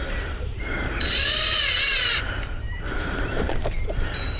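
Cordless drill with a twist bit drilling out the stripped metal tripod-mount thread in the base of a Canon 1DX camera. About a second in the motor whines for about a second, its pitch rising and falling, and a short whine comes again near the end.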